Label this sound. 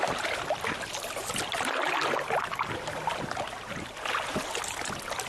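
canoe paddle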